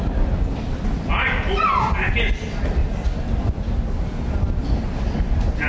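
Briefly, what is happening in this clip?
Polo ponies galloping on turf: a dense low rumble of hoofbeats.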